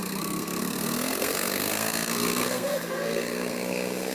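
A mini bike's small engine revving as it pulls away, its pitch climbing over the first couple of seconds and then holding steady as it rides off.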